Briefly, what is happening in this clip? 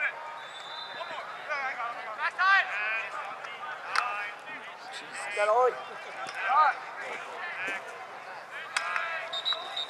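Voices of players and spectators calling and shouting across an outdoor lacrosse field, with occasional sharp clacks.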